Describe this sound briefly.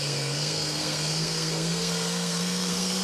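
John Deere hot farm pulling tractor's diesel engine at full power, dragging a weight-transfer sled.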